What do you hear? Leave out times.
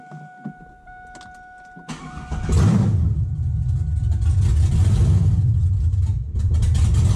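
A dash chime sounds as a steady tone.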